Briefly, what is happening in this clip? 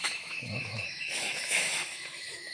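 A knife scraping soil from the base of a freshly picked Amanita mushroom.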